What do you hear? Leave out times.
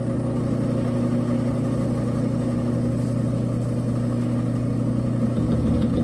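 Round-column mill's motor and spindle running steadily while an end mill cuts a flat on a half-inch threaded shaft.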